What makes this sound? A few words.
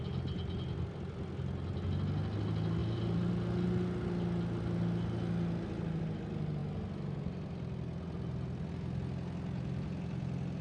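tractor engine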